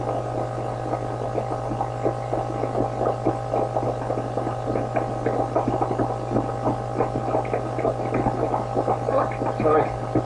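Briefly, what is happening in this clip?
Steady low electrical mains hum.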